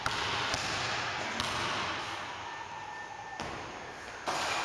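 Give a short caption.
Basketball bouncing on a hardwood gym floor in irregular dribbles, each thud echoing around the empty gym.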